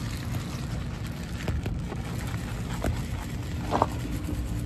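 Granular fertilizer shaken from a plastic bottle, the granules pattering steadily onto sweet potato leaves and soil, with a few light clicks.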